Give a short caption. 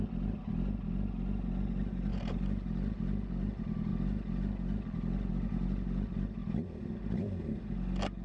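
Motorcycle engine heard onboard.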